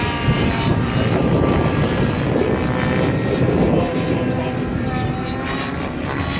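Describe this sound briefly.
Radio-controlled model helicopter flying overhead: its motor and rotor blades run continuously, the pitch repeatedly rising and falling as it manoeuvres.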